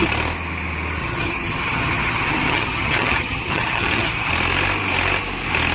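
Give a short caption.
Sonalika DI-50 tractor's diesel engine running hard under load as it strains to pull a hitched trolley out of water and mud, with the rear wheel churning the water. The engine note swells and dips repeatedly, with sharp knocks and splashes in bursts.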